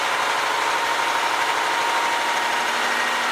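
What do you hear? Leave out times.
Kenworth T800 dump truck's diesel engine running with the hydraulic hoist raising the dump bed.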